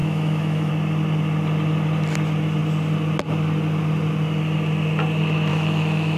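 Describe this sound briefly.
Microwave oven running at full power with a loud, steady low hum while it heats glass to a glow.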